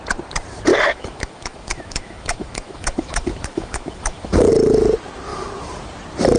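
A man imitating a wild boar with his voice: a run of short, quick grunts, about four a second, then two longer, louder drawn-out grunts, one past the middle and one at the end.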